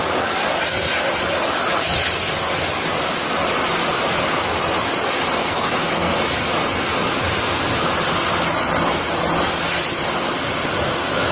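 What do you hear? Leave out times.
Pressure-washer jet of water spraying onto styrofoam hydroponic boards, a steady hiss of water as the dirt is blasted off the foam.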